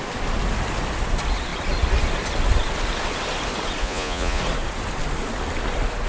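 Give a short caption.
Sea surf washing over the rocks, with wind buffeting the microphone.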